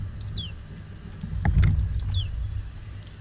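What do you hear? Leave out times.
Wild birds giving many short, sharp, downward-sliding chirps.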